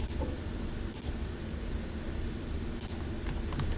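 Three faint computer mouse clicks, about a second or two apart, over near silence, as the run button is pressed to re-run a program.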